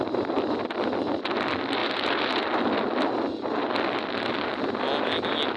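Steady, loud wind rushing over the microphone while moving along a road at riding speed, with vehicle and road noise underneath.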